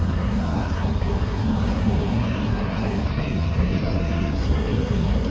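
Steady machinery hum in a welding workshop: a constant low drone over a rumble, with no arc crackle of welding.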